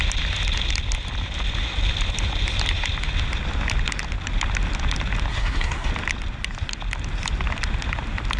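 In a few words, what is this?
boat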